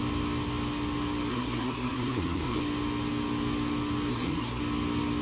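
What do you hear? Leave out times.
Steady machine hum.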